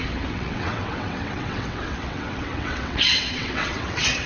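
A steady background hiss, then a dog gives two short, high-pitched yips about a second apart near the end.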